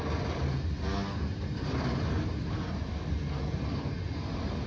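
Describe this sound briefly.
A freight train hauled by a PKP Cargo ET22 electric locomotive passes close by with a loud, steady rumble.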